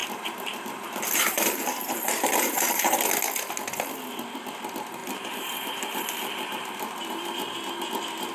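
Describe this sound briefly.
Battery-powered toy race track's small motor whirring steadily.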